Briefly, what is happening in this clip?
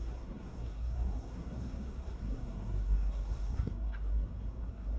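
Steady low rumble of wind buffeting the microphone and tyres rolling on a bicycle ridden along a paved cycle track, with a few light clicks.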